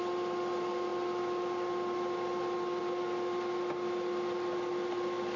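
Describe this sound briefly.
Wood lathe running with a steady motor whine while a hand-held turning tool cuts a spinning wooden handle blank.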